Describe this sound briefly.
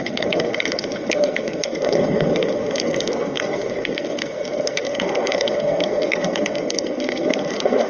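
Underwater sound picked up by an action camera: a steady low hum overlaid with a dense, irregular scatter of sharp clicks and crackles.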